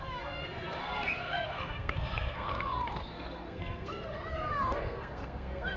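Several voices shouting and calling over one another during youth rugby play, from young players and spectators on the touchline.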